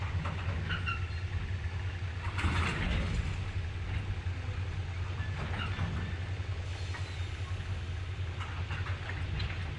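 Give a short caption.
Container flat wagons rolling slowly past under shunting, over the steady low drone of a diesel locomotive's engine.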